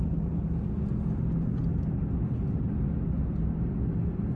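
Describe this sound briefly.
Steady low rumble of a truck driving along a paved road, its engine and tyre noise heard from inside the cab.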